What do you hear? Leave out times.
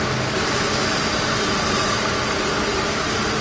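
Amada Aries 245 CNC turret punch standing powered up and idling, without punching: a steady mechanical hum with faint held tones.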